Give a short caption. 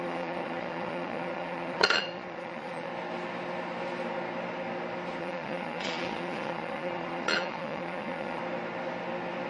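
Steady hum of kitchen machinery.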